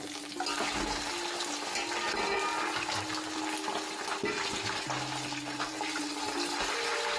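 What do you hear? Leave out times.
Freshly added raw beef chunks sizzling as they fry in hot oil and ghee in a large metal pot.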